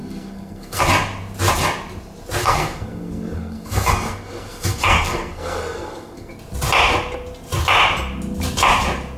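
Kitchen knife chopping an onion on a wooden cutting board: about eight separate chops at an uneven pace, roughly one a second.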